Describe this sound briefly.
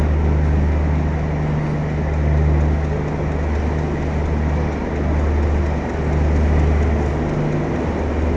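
Passenger coaches of a train rolling past at a platform: a loud, steady low rumble that swells and dips.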